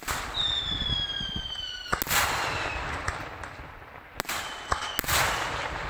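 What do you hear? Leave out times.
Daytime aerial fireworks: loud shell bursts, each fading away.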